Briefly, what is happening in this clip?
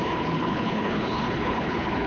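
New York City subway train accelerating out of the station: a rising electric whine from its traction motors over the steady rumble of wheels on rail.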